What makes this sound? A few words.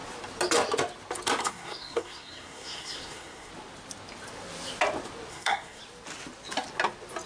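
hand tools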